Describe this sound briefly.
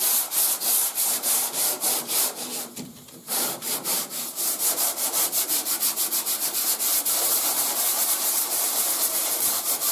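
40-grit sandpaper on a long hand sanding board rasping back and forth over hardened body filler in quick, even strokes, with a few brief pauses: block sanding the filler down to find and level its high and low spots.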